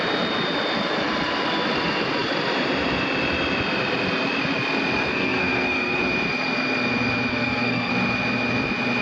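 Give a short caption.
BMW K1600 GTL touring motorcycle with its inline-six engine, riding along: a steady mix of wind, road and engine noise. A thin high whine runs through it, sinking slowly in pitch.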